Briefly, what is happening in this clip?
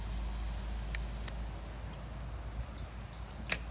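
Fishing tackle being handled in a canoe.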